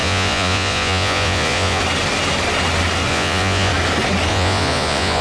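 Kobelco hydraulic excavator working beside a mobile stone crusher: a loud, steady din of diesel engines and machinery over a low hum, with a rising whine about four seconds in.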